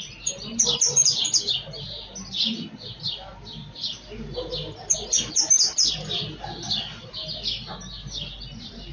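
Saffron finch (jilguero amarillo) chirping: a continuous run of short high notes, with two louder bursts of sharper, higher-pitched notes, about half a second in and again around four and a half to five and a half seconds in.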